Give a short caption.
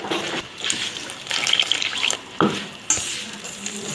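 Wire whisk stirring gram flour and water into batter in a stainless steel bowl: soft wet stirring with scattered sharp clinks of the whisk against the bowl.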